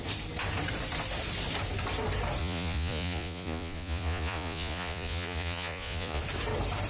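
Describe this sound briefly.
Automatic rapid test kit assembly machine running.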